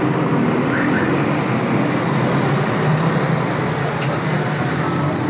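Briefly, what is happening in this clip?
Dense city avenue traffic: a steady wash of car and bus engines and tyre noise.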